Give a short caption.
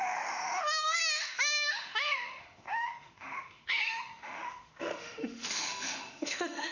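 French bulldog puppy whining and yipping in its wire crate: repeated high-pitched cries that waver up and down in pitch.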